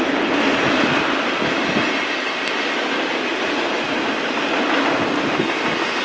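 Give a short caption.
Double-stack intermodal well cars of a long freight train rolling past, steel wheels running on the rails.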